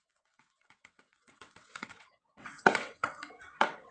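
A plastic spatula stirring and mashing crumbly boiled bait in a plastic bowl: faint scrapes and ticks at first, building to several sharp knocks of the spatula against the bowl in the second half.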